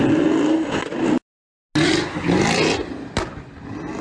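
A drifting car's engine revving in rising and falling sweeps. The sound cuts out for about half a second near the middle, then the revving picks up again, with a sharp click near the end.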